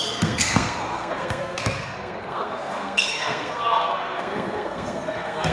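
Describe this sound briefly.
Basketball bouncing on a hard gym floor, in irregular thuds, among players' indistinct voices and calls.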